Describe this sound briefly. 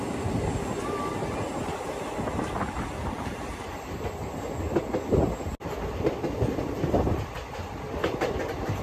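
Moving passenger train heard from inside the coach at an open door or window: a steady rumble of wheels on the rails, with irregular knocks and clatter from the wheels and coach.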